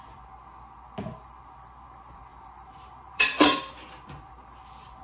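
Cookware and utensils clattering: a light knock about a second in, then a louder metallic clatter of two or three quick strikes a little past the middle, over a steady background hum.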